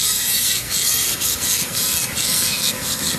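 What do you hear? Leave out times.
Honey bee buzzing faintly and muffled, in fits and starts, as it struggles while caught in a spider's web.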